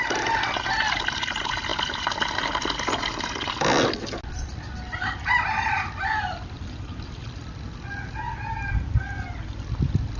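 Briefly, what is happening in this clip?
Rooster crowing several times, with hens clucking and small bird chirps in between.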